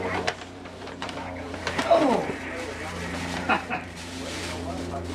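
Paper gift bag and tissue paper rustling and crinkling as a present is pulled out, over background voices and a steady low hum.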